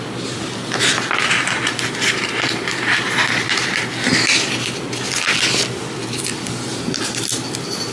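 Paper sticker sheets rustling and crinkling under the fingers as stickers are picked and peeled off by hand: a string of small, irregular crackles and ticks, busiest in the middle and thinning out near the end.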